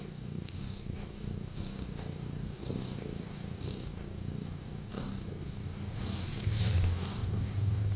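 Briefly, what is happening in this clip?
Domestic cat purring faintly and steadily while kneading.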